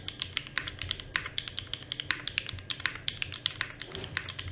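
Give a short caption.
Ozma60 aluminium 60% top-mount mechanical keyboard being typed on steadily, a fast, continuous run of key clacks with only brief pauses.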